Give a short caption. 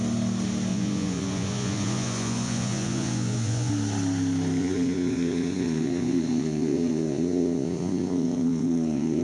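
Mud-bog truck engines revving hard through a mud pit.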